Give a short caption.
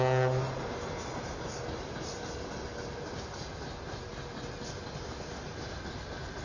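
A VL80K electric locomotive hauling a freight train, its running noise growing as it comes closer.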